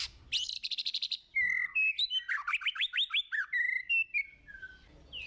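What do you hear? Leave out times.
White-rumped shama singing.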